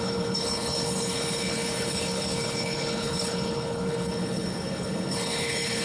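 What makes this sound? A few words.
table saw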